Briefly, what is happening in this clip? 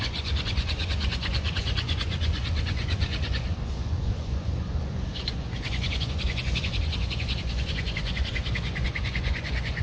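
Wooden hand-drill spindle spun between the palms against a pine hearth board to make a friction fire: a fast, scratchy wood-on-wood rubbing.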